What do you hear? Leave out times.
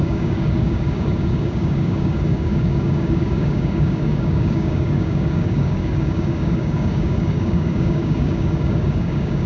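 Cabin noise of a Boeing 777-300ER in flight, heard from a window seat beside the wing. Its GE90 engines and the airflow make a steady, unchanging drone with several constant hums in it.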